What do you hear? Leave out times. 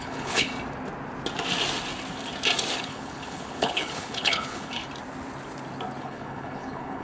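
Hands mixing dried mistletoe sprigs with sugar in a stainless steel bowl: a crackly rustle of dry leaves and stems, with irregular louder crunches as handfuls are lifted and dropped.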